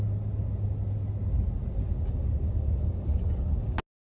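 Steady low rumble of a car driving, road and wind noise heavy in the bass on the phone microphone; it cuts off suddenly about four seconds in.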